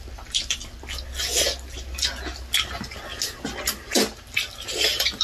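Close-up eating sounds of people eating rice and chicken with their hands: chewing and wet mouth clicks, with fingers working food on the plates. A string of short irregular clicks, one louder than the rest a little after three and a half seconds in.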